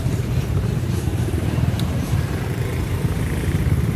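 Motor scooter engine idling with a steady low rumble.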